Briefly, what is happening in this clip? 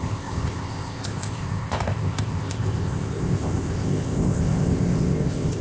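Steady low rumble of motor traffic.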